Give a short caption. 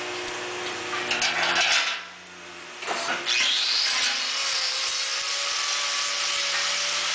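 Steady mechanical whine of a small electric motor, with a sustained tone over a hissing noise.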